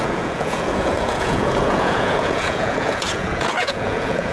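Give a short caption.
Skateboard on Bones Street Tech Formula urethane wheels rolling over concrete with a steady rumble, broken by a few sharp clacks of the board.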